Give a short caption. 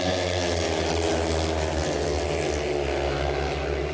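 Speedway motorcycles' 500 cc single-cylinder methanol engines racing past in a heat.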